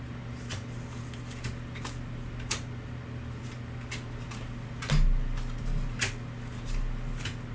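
Trading cards being handled: a card slid into a rigid plastic top loader, then a stack of cards flicked through, giving scattered light clicks and taps with one sharper knock about four and a half seconds in. A steady low hum runs underneath.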